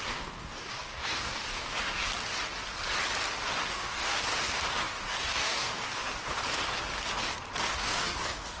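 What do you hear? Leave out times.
Large blue plastic tarp rustling and crackling as it is unfolded and pulled out across asphalt, over wind noise on the microphone.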